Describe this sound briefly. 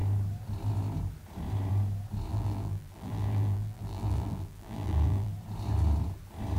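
Electric bell-ringing motor humming in a pulsing rhythm as it drives the chain wheel and swings a church bell up; the clapper has not yet struck, so no bell tone sounds.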